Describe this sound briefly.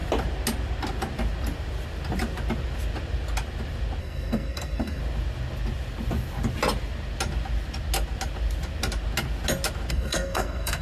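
Irregular metallic clicks and knocks of hand tools working on a tractor's brake rod adjustment, over a steady low rumble.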